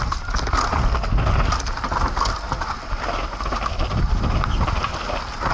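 Downhill mountain bike clattering and rattling over a rough dirt trail at speed, with tyre noise on the dirt and a steady low rumble of wind on the microphone.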